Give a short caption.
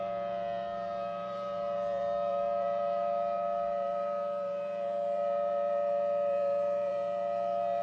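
Outdoor civil-defense tornado siren sounding a steady alert: a chord of several tones held at a constant pitch.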